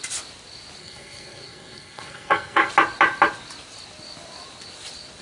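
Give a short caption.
Bursts of scraping and clinking in short, quick strokes, like a metal tool or utensil worked against a hard surface.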